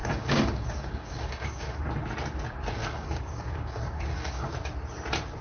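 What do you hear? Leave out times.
Silicone spatula stirring thick brigadeiro in a metal saucepan as it cooks down toward piping consistency: faint scraping over a low steady rumble.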